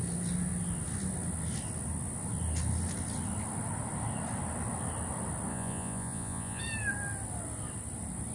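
A cat meowing: one clear meow that falls in pitch about six and a half seconds in, then a fainter, lower one just after, against a faint steady background hiss.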